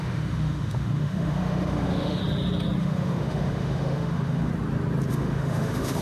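Steady low hum of an idling vehicle engine, with a brief high tone about two seconds in and a few sharp clicks near the end.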